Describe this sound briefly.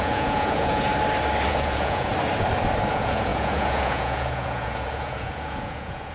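Long Island Rail Road diesel locomotive and bilevel passenger train running past and pulling away, a dense steady rumble of engine and wheels on rail.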